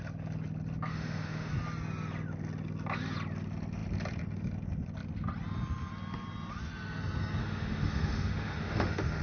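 A steady low mechanical hum, with scattered light knocks and scrapes; a faint tone steps up in pitch about six seconds in.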